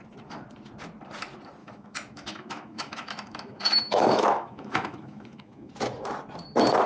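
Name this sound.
packing wrap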